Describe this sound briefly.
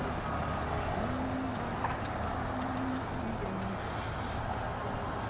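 Cessna 140's propeller-driven flat-four engine running as the plane comes in low and lands.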